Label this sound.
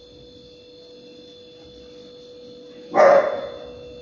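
dog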